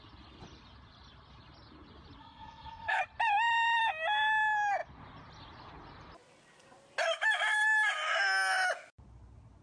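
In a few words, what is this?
rooster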